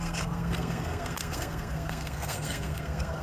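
Scissors cutting and scraping through an egg tray, with a few sharp clicks, the clearest about one and a half seconds in.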